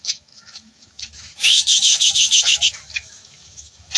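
A calf suckling at a goat's udder, its head rubbing against the goat's belly. Scattered soft sucking smacks are broken midway by a loud run of quick rubbing, rustling strokes, about eight a second, for just over a second.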